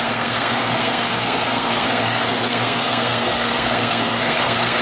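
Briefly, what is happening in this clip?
Green-masala mutton liver sizzling steadily in a non-stick wok over a gas flame. It has cooked through after simmering covered.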